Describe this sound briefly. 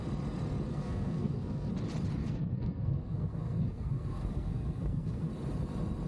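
Ducati DesertX's 937 cc V-twin running under way on a gravel track.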